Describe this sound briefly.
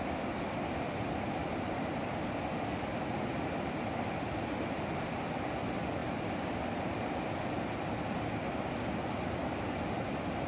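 Water discharging through a dam's open spillway gates and crashing into the river below: a steady, unbroken rush of water.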